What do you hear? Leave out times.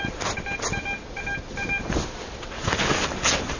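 Metal detector's target tone.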